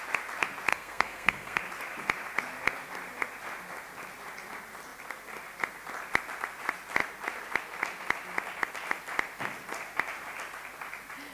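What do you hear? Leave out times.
Audience applauding, with several sharp individual claps standing out close by.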